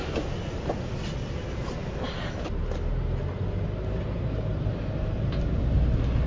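Cabin noise of a moving shuttle van: a steady low road-and-engine rumble that grows slightly louder about halfway through, with a couple of light clicks near the start.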